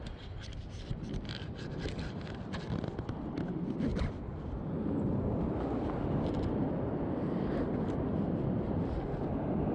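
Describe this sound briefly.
Wind buffeting the microphone.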